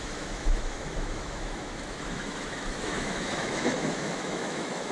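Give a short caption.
Sea waves breaking and washing over rocks.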